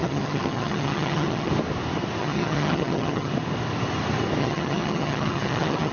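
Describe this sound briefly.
Steady loud rush of air over a glider in flight, an even noise that does not let up.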